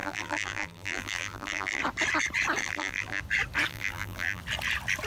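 Flock of mallard ducks calling in a rapid, continuous stream of short quacks and chatter, with a brief rising squeal near the end.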